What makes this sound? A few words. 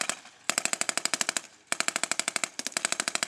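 machine gun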